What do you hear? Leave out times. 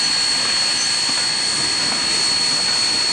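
Steam hissing steadily from 1881 Baldwin-built narrow gauge steam locomotive D&RGW No. 346 as it moves slowly past, with a thin high tone running through the hiss.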